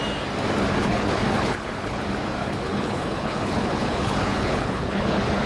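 Steady ambient din of a large railway station hall, with a low hum running under it; the level shifts a little about a half and one and a half seconds in.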